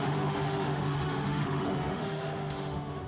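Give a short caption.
Several Supercars V8 race cars going past one after another at racing speed, their engine notes overlapping and changing as each car arrives. The noise is loud throughout.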